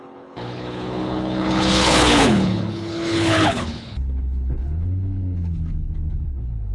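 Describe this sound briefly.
Two drag cars making a side-by-side run: a Fox-body Mustang with a turbocharged 1JZ straight-six and an HR Holden with a twin-turbo LS V8. Heard inside the Fox-body.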